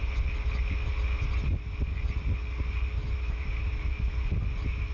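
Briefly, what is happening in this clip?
Steady loud low rumble and hiss with a constant electrical hum.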